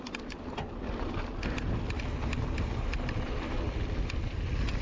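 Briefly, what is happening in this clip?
Wind buffeting a rider's camera microphone on a fast mountain-bike trail run, mixed with the clatter and rattle of the bike over rough dirt.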